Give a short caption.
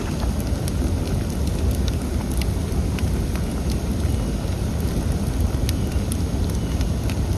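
Burning brush pile crackling, with scattered sharp pops over a steady low rumble.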